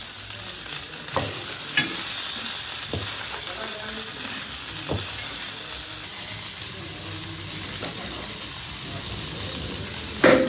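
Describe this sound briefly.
Gyuma, Tibetan blood sausage, being reheated in a hot pan: a steady sizzle of frying, with scattered knocks of a spatula stirring it against the pan.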